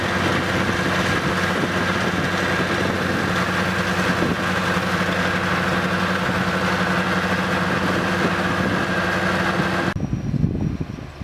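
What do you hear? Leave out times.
Fendt 939 tractor's six-cylinder diesel engine running steadily under load while ploughing, with a steady high whine over the engine note.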